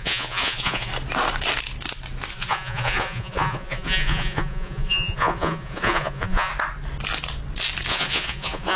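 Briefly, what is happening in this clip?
Close-up handling of dry hamster treat pellets and plastic packaging: pellets clicking and rattling as they are spooned and poured, hard plastic container clicks, and crinkling of a small plastic bag, as a string of irregular clicks and rustles over a faint steady low hum.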